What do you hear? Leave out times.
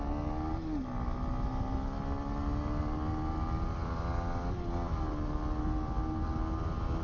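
Yamaha MT-15's single-cylinder engine under hard acceleration.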